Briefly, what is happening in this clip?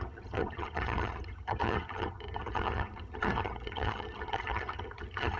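Sailing dinghy under way, heard from inside the hull.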